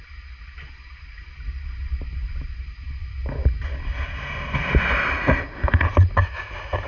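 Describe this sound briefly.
A steady low rumble of microphone handling and wind, with a faint steady high hum.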